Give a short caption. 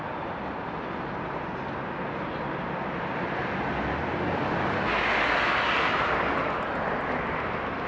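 Electric trams running.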